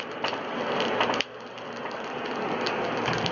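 Hardwood lump-charcoal fire in a stone forge hissing and crackling under the bellows' air blast, sparks flying. The rush drops off suddenly about one and a half seconds in, then builds back up steadily.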